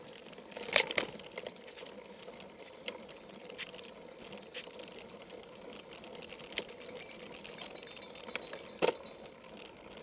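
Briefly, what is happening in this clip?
Cyclocross bike riding over rough dirt and grass: steady tyre and drivetrain noise, broken by scattered sharp knocks and rattles as the bike hits bumps.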